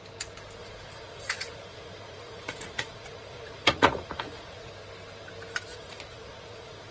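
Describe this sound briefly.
Scattered clicks and taps of small plastic parts handled and screwed apart.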